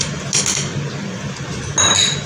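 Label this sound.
glass bowl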